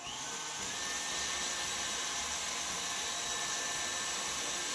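Electric tilt-head stand mixer restarting and whipping heavy cream with its wire whisk. The motor whine rises in pitch as it spins up in the first second, then runs steady. The cream is just short of soft peaks.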